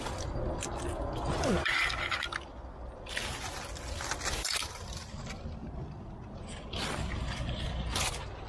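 Irregular scrapes and rustles of a climber moving on rock, with a few sharper scuffs.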